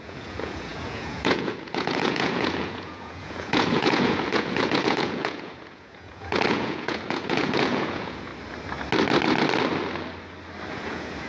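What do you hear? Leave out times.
Fireworks display: aerial shells bursting overhead.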